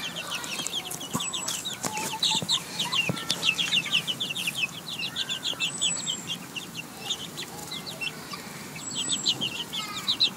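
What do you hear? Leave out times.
A group of young chicks peeping and cheeping, with many short, high-pitched calls coming in quick runs and overlapping, and a few clicks in between.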